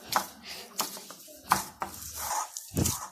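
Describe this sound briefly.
Dough being kneaded by hand in a glass bowl: irregular soft thuds and knocks as the dough is pressed and turned against the glass.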